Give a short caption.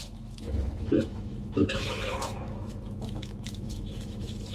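Paper baking cup crinkling and tearing as it is peeled off a baked custard tart, a run of soft, irregular crackles.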